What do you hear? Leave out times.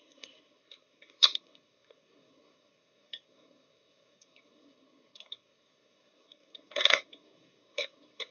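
Close-miked eating sounds: irregular wet clicks and crunches of chewing and lip smacking on spoonfuls of crumbly food.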